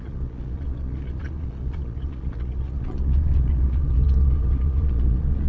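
A person chewing a sweetened dried orange slice: soft, wet mouth sounds and small clicks over a low rumble. A steady low hum comes in about three and a half seconds in.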